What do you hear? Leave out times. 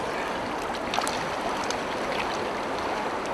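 River water running over the stony shallows at the bank, a steady gentle rush.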